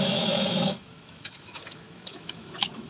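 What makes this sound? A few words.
machine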